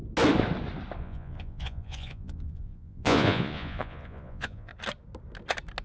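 Two shots from a 6.5 Creedmoor Savage bolt-action rifle, about three seconds apart, each trailing off in an echo. After each shot come a run of sharp metallic clicks as the bolt is worked, with wind rumbling on the microphone underneath.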